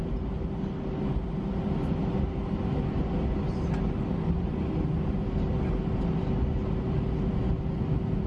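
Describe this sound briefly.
Airbus A319 cabin noise during taxi, heard from inside the cabin: its IAE V2500 turbofan engines at low taxi power give a steady low rumble with a constant hum. The noise does not rise, so no takeoff spool-up is heard yet.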